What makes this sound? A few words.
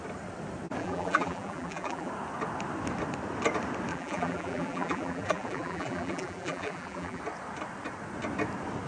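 ticking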